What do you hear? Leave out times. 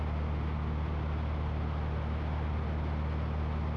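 Aircraft in flight: a steady engine drone, a low hum under an even rushing noise, with no change in pitch or level.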